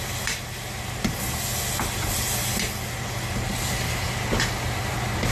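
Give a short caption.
Stainless steel tongs clicking and knocking against a stainless steel pot as cabbage and bacon are tossed, about a dozen sharp irregular clicks. Under them is a steady sizzle of the cabbage frying on high heat.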